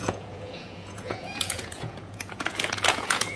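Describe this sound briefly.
Clear plastic pouch crinkling and rustling, with loose roasted peanuts rattling, as the pouch is filled with peanuts and handled. Scattered clicks come first.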